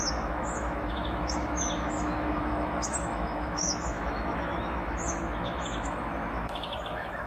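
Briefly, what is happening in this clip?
A mix of small songbirds chirping and calling, with many short high calls overlapping, over a steady background rush.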